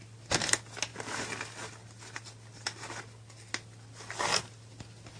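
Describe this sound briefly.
Plastic cat-treat bag crinkling and rustling in several short bursts.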